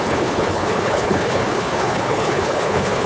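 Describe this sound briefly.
Mountain stream running and splashing over boulders.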